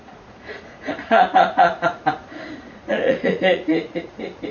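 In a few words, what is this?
laughter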